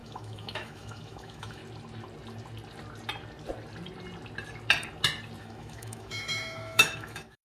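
A metal spoon clinking and scraping against an enamelled cast-iron pot as chicken meatballs are spooned into simmering stew, with wet plops and a steady low hum underneath. There are a few sharper clinks in the last few seconds, one of them ringing briefly, then the sound cuts off.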